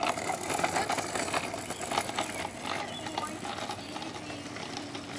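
Small kick scooter's wheels rolling over asphalt, with a running rattle of clicks that is loudest in the first half and fades as the scooter moves away.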